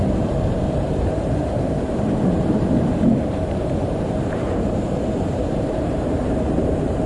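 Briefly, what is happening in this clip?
Steady low rumble of wind buffeting the microphone outdoors.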